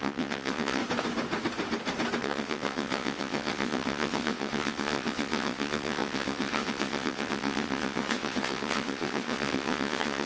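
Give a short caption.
Steam-hauled train running at speed, heard from an open carriage window close behind the locomotive: a fast, even beat of exhaust and wheels over the rails.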